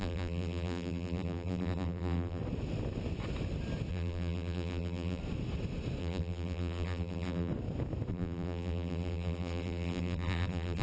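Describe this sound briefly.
Steady wind rush buffeting the microphone of a rigid-wing hang glider in flight, a loud low rumble.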